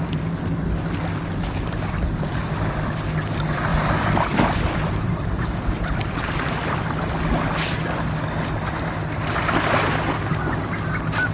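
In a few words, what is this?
waves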